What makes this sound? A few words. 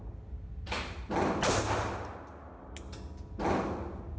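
pistol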